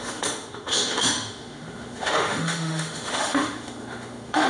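Plastic packaging crinkling and rustling as cookware pieces are handled and pulled out of a cardboard box, with a few sharp clicks and knocks in the first second or so and again near the end.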